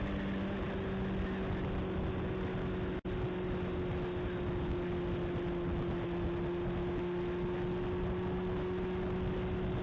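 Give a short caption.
Honda CBR600RR inline-four engine holding a steady drone at cruising speed.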